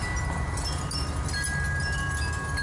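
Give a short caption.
Wind chimes ringing in the breeze.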